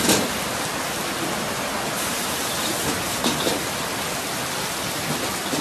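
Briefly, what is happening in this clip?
Noodles being stir-fried in a wok over a gas burner: a steady hiss.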